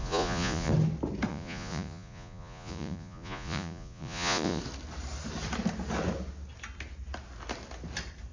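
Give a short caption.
Handling noise from unpacking a heavy boxed inverter: plastic wrap rustling and the cardboard box and foam packing knocking and scraping, in irregular thumps and rustles.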